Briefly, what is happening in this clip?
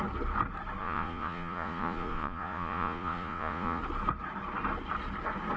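Water jets from a Siemens dishwasher's spray arms spraying and splashing over the dishes and racks inside the tub during the wash cycle: a steady rush of water.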